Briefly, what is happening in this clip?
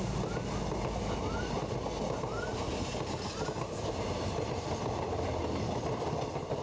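YDM4 diesel-electric locomotive passing under power.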